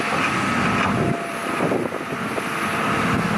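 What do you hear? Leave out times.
Hitachi Zaxis 350 excavator's diesel engine running with a steady whine while it dumps soil into a dump truck and digs, with scattered clunks.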